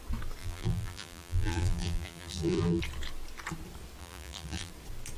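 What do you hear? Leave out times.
Close-miked chewing of a mouthful of spicy braised chicken in sauce, with many small wet mouth clicks.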